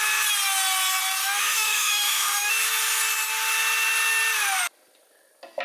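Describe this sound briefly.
Metal bar clamps slid and tightened on a wooden drawer box: two runs of short, repeated scraping strokes.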